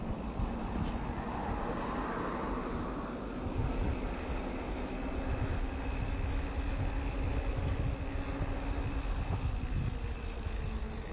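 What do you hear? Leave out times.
Wind rumble on the handlebar camera's microphone and tyre noise from a mountain bike being ridden, growing louder as the bike gathers speed and moves from pavement onto gravel.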